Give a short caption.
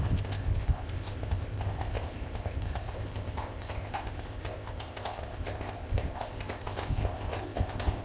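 Hooves of several Household Cavalry horses clip-clopping on paving stones as a mounted troop walks across the yard, many irregular strikes overlapping.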